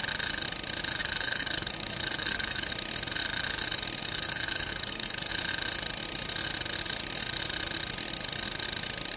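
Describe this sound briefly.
A JVC JDE2042M10-1, a 2.5-inch single-platter 40 MB hard drive from 1992, seeking continuously under an hdmotion seek-pattern test, with its spindle motor barely heard.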